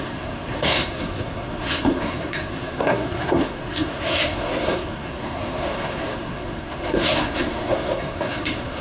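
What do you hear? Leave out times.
Soft rustling of long hair being smoothed and handled by hand, with scattered light clicks and knocks.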